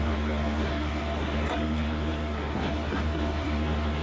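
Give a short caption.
Caterpillar excavator's diesel engine running steadily close by while its bucket digs.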